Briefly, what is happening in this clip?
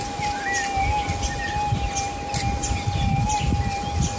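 Gold-prospecting metal detector's steady threshold tone, held at one pitch with no target signal.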